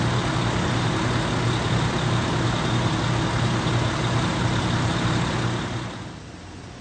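Fire engine running with a steady low engine hum, which drops away about five and a half seconds in.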